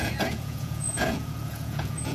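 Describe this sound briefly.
Jeep Cherokee XJ engine running low and steady as the Jeep crawls down a rock ledge.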